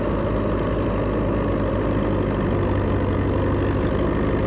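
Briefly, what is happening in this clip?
Belarus tractor's diesel engine running steadily, driving a wheat thresher. A steady whine sits over the low drone throughout.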